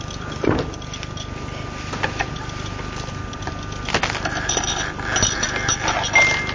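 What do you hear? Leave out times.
Scattered clicks and ticks from a small homemade kinetic sculpture's mechanism, beads knocking against each other and the track as its lever arm moves. The clicks are irregular.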